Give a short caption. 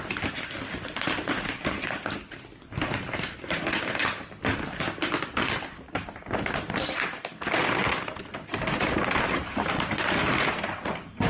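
Cardboard shoe boxes and their packaging being handled: irregular rustling and scraping, with light knocks and taps.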